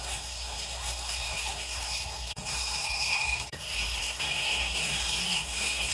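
Ryu RDG 3.2 mini die grinder running at speed setting 3, its small cut-off disc cutting into a printed circuit board: a steady high motor whine with gritty grinding noise where the disc bites, and a couple of brief dips about two and a half and three and a half seconds in.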